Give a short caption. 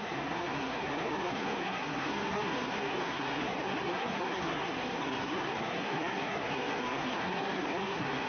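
Rushing mountain river running over rocks and through riffles, a steady close wash of moving water.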